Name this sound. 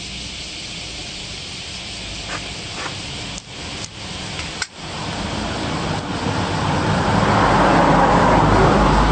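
passing vehicle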